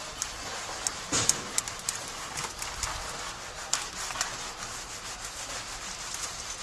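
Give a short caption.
Rustling and rubbing of loose electrical wires being handled and sorted.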